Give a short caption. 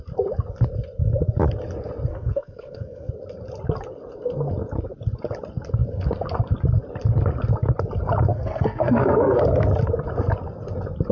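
Water sloshing and gurgling close to the microphone, with a low rumble and scattered knocks.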